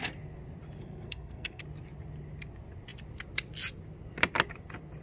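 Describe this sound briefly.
Clicks and clatter of ATV plastic parts and a hand tool being handled and unclipped during disassembly.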